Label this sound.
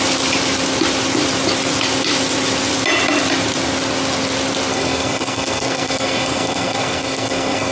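frying pan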